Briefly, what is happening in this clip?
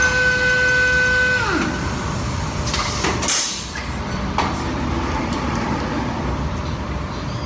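Pneumatic clamp driver on a clamp carrier tightening bar clamps.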